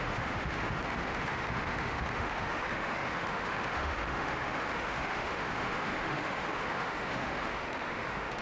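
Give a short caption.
Large concert-hall audience applauding to welcome the violin soloist onto the stage.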